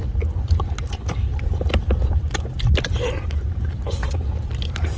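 Mouth sounds of people eating cow's feet and spicy instant noodles by hand: chewing, biting and smacking, heard as scattered short clicks and smacks over a steady low rumble.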